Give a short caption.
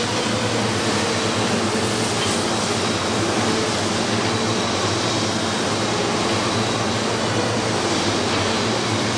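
Steady hum of heavy industrial machinery running: a low drone with several steady tones under an even noise, with no starts, stops or knocks.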